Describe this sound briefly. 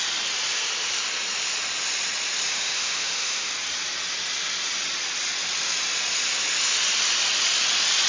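Snowmaking gun hissing loudly and steadily.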